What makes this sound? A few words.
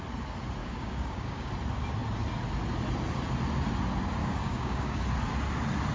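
road traffic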